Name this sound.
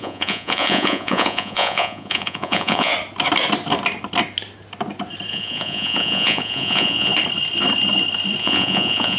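toy washing machine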